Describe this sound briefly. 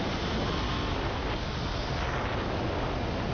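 KTM Duke 390 single-cylinder motorcycle at speed, around 120 km/h, with steady wind rush on the microphone over the engine.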